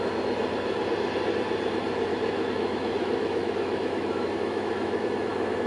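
Two BNSF diesel pusher locomotives at the rear of a long manifest freight train, their engines running steadily as they push the train up the grade.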